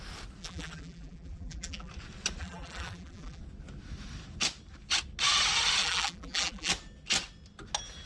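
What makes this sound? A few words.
impact driver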